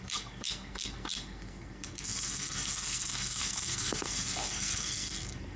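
A spinning fishing reel being handled: five sharp clicks, about three a second, then a steady hiss for about three seconds with a short squeak in the middle.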